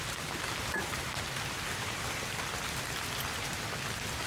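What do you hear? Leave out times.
Steady rain falling, with a few sharp knocks.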